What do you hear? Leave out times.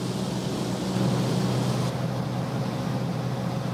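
Light propeller aircraft's engine running steadily, a constant drone. It shifts slightly in tone a couple of times.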